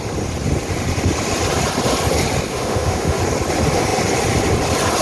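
Small surf breaking and washing up a sandy beach, its hiss swelling twice as waves come in, with wind buffeting the microphone in a low rumble.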